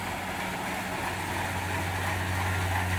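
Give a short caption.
Kubota combine harvester's diesel engine running steadily with a low hum, under the noise of its cutting and threshing gear as it harvests rice.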